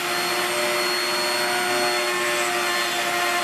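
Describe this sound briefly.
Router motor of a home-built CNC router running steadily with a shop vac pulling dust off the cut.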